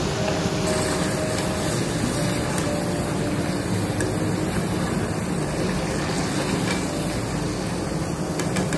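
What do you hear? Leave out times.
Potato fries sizzling as they deep-fry in hot oil in a kadhai, stirred and lifted with a wire-mesh skimmer.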